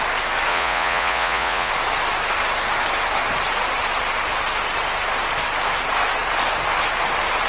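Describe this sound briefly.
A large audience applauding steadily and at length.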